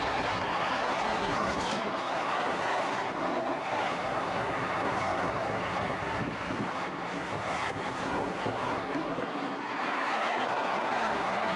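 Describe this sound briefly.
Motorway traffic going by: the steady tyre and engine noise of lorries and cars, swelling as groups of vehicles pass and easing a little between them.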